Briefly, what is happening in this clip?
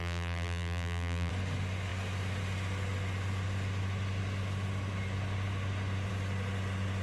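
Heavy construction machine's diesel engine running steadily with a deep, even drone.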